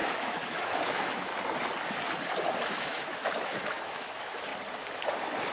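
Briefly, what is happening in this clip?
Shallow river water rushing and splashing around legs wading across it: a steady hiss of flowing water with a few small splashes.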